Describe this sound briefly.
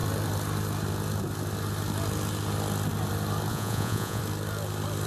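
A light aircraft's small piston engine running steadily at low power, a constant low drone, with people's voices faintly in the background.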